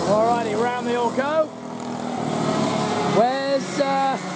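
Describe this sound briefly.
Several racing kart engines running as the karts lap the track, a steady drone with engine notes rising and falling as they pass.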